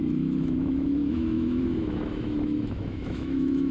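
Yamaha Ténéré 700's parallel-twin engine running under way at a steady moderate speed; the note eases off a little past halfway and picks up again near the end.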